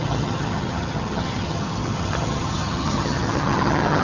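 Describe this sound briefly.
Traffic on a multi-lane road: vehicles passing close by.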